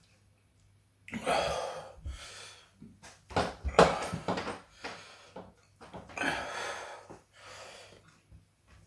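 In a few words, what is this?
breathing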